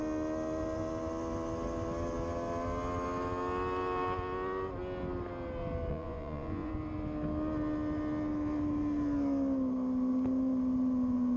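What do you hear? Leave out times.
Sportbike engine running at high revs at speed on a racetrack, its pitch sagging and rising through the corners.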